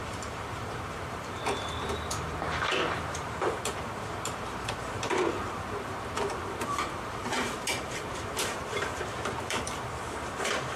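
Hand tools and parts being handled around a car's engine bay, making a dozen or so sharp, irregular clicks and clacks that start about one and a half seconds in.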